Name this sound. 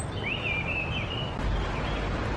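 bird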